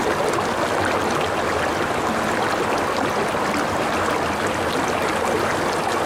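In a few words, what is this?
stream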